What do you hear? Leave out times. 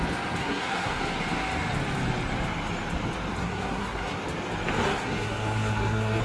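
Land Rover Defender's 3-litre turbo petrol engine running at low revs as the vehicle crawls up a rocky slope in low range, with a steady rush of wind over it.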